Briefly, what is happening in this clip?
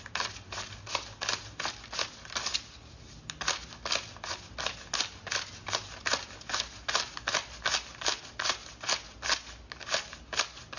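A stack of paper banknotes being counted by hand.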